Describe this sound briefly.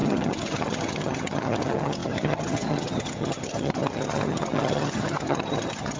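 Street fireworks going off all around: a constant crackle of firecrackers and fountains with many sharp pops, and several whistles that fall in pitch.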